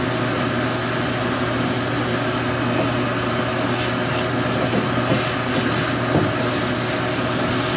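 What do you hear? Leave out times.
Shop vacuum running steadily while its hose nozzle is worked along a dirty car cowl panel, sucking up dirt and debris. Scattered short sharp clicks break through the steady suction noise.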